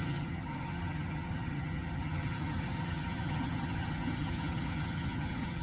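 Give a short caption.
Engine of a 2024 Toyota Tacoma TRD Off-Road pickup pulling at low speed up a rough sandy wash.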